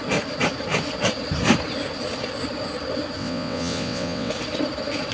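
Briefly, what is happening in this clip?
Honeybees buzzing around an opened wooden hive, a steady hum, over a steady high-pitched insect note, with scattered light knocks and taps.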